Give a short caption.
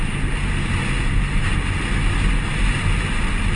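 Wind rushing over a camera mounted on the outside of a moving pickup truck, with the truck's engine and tyre noise rumbling underneath.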